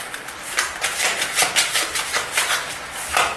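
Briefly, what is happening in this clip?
A deck of tarot cards being shuffled by hand, passed from one hand to the other.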